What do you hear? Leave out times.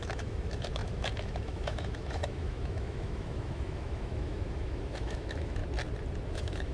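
Steady rush of river water over a weir and its rapids.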